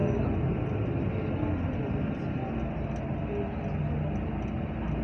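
Interior noise of a Heuliez GX427 articulated bus on the move: steady engine and road rumble, with a sharp click near the end.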